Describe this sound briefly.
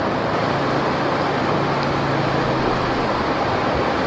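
Rocky stream rushing steadily over stones.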